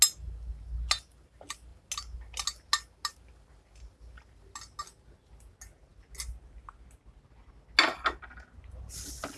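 Metal spoon clinking and tapping against a dish and a clay pot as chilli powder is spooned in: scattered light clicks, with a louder clatter about eight seconds in.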